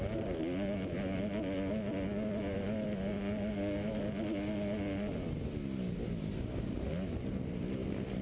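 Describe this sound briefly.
Motocross dirt bike engine heard up close from the rider's own bike, revving hard and repeatedly dropping off and climbing again in pitch as it is ridden through the track's corners and straights.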